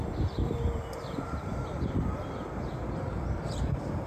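Wind rumbling and buffeting on the microphone, with a few short bird chirps near the start and again near the end.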